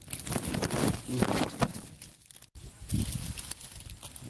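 Thin blue plastic banana bunch cover crinkling and rustling as it is pushed aside and rubs against the phone, a dense rough crackle. It eases off about two seconds in, cuts out sharply for an instant, then rustles again briefly.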